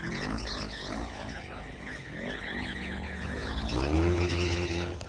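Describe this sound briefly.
Quad bike engines revving up and down over and over while drifting, with tyres skidding on the asphalt.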